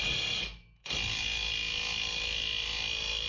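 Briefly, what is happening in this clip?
Cordless power tool spinning a socket on an extension to run down the clamp nut on a new exhaust tip.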